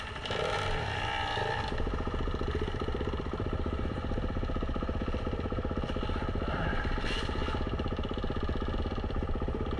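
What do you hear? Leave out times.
A dirt bike's single engine running under way.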